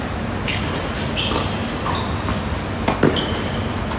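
A tennis ball struck by a racket about three seconds in: a sharp pop, just after a softer knock, in a steady background hum.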